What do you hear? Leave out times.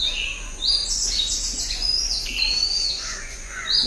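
Many birds chirping and calling in quick, overlapping high notes.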